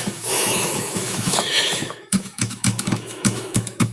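Screwdriver working a hinge screw out of an opened HP laptop. A faint rustle first, then from a little past halfway a run of short sharp clicks, about four a second.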